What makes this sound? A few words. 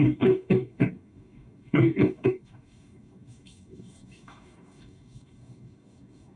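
human voice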